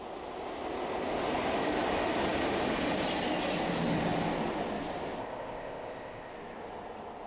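Three electric locomotives coupled together and running light without wagons, two Class 90s and a Class 92, passing close by on the rails. The wheel-on-rail rumble swells to its loudest about one and a half to four and a half seconds in, then fades as they move away.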